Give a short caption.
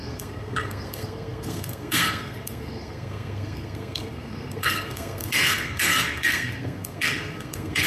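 Steel spoon scraping and clinking on an iron tawa while stirring cumin seeds and a dried red chilli as they dry-roast.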